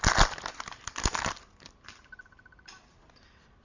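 Foil trading-card pack being torn open and crinkled by hand, a rapid run of crackling rips that stops about one and a half seconds in.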